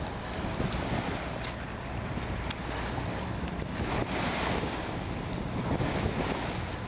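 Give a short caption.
Wind buffeting the microphone over the rush of waves washing along a sailboat's hull.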